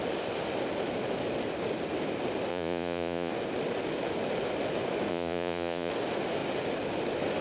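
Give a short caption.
Steady rushing wind and road noise from a vehicle driving along at speed, with no distinct engine note.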